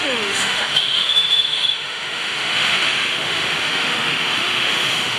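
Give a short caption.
Street ambience of dense motorbike and road traffic noise mixed with people's voices.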